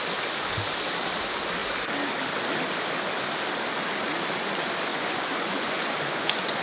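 Mountain stream running steadily, an even rush of flowing water, with a couple of faint ticks near the end.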